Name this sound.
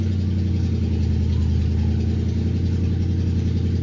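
car engine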